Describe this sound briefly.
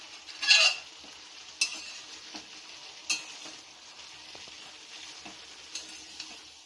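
Metal spatula stirring and scraping chicken pieces and masala in a metal kadai, with irregular clinks against the pan.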